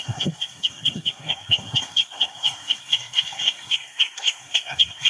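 A bird calling a steady series of short high notes, about five a second, over the low, irregular sloshing and thudding of elephants wallowing in a muddy pool.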